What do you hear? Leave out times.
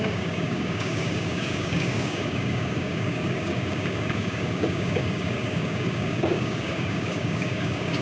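Steady background hum with dishes being handled at a kitchen sink.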